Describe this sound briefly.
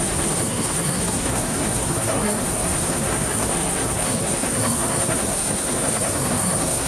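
Helicopter in flight heard from inside the cabin: a loud, steady engine and rotor noise with a fast, even rotor flutter and a high whine over it. The sound changes abruptly a few times.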